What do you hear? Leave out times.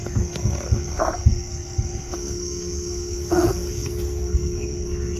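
Baby vervet monkey giving four short chirping calls, with soft rustling and bumps of blankets as it plays.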